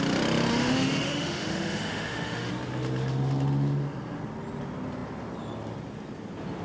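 Road traffic: a motor vehicle's engine passing close, its hum gliding downward and cutting off about three and a half seconds in, over continuous traffic noise.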